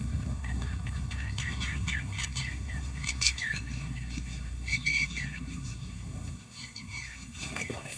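Birds calling over and over, short high calls that rise and fall, over a steady low rumble that stops abruptly about six seconds in. A single sharp click, the loudest sound, comes just before the end.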